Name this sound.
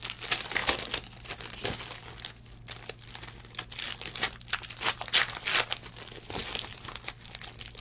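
foil wrapper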